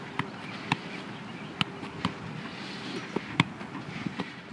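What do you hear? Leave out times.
Football being juggled on the feet.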